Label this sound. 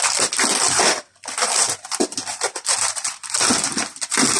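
plastic packaging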